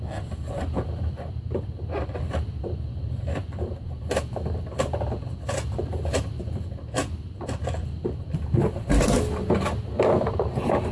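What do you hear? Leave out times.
Irregular light clicks, taps and rustles of small objects being handled, over a steady low room hum.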